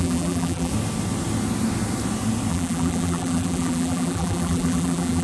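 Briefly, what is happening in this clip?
Cabin noise of a Boeing 777-300ER on the ground with its GE90 engines at idle: a steady low hum with a faint steady whine.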